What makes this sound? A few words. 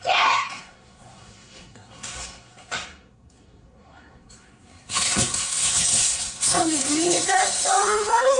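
humming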